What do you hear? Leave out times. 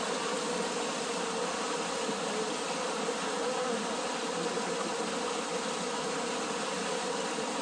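A mountain stream pouring down a small cascade and splashing over boulders close to the microphone: a steady rushing of water.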